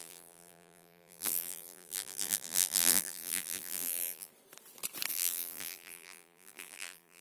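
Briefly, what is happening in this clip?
Clear plastic packaging crinkling and tearing as it is opened by hand.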